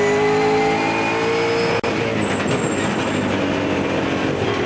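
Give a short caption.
V8 touring car race engine heard from inside the cabin under hard driving. Its pitch climbs repeatedly, breaking sharply at each upshift, and falls away between climbs as the car slows for corners.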